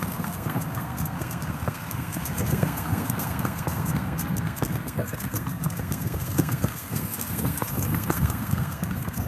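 Hooves of a ridden horse clip-clopping on asphalt, a steady run of irregular hoofbeats.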